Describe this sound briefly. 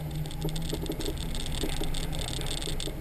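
Honda Gold Wing motorcycle towing a trailer along a street, heard from the trailer: a steady low rumble of engine and road with the trailer and camera mount rattling.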